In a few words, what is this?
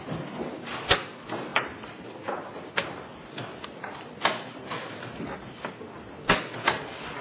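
chess pieces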